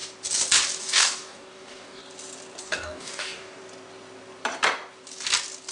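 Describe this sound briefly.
Salt and pepper being shaken and ground over a glass bowl of diced potatoes.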